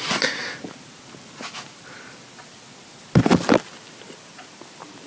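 Handling knocks and clicks: a few light ones at the start, then a quick cluster of about four sharp knocks near the middle.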